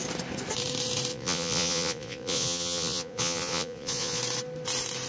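Stick arc welding on thin steel rod: a hiss that starts about a second in and cuts off and restarts several times as the arc is struck and broken.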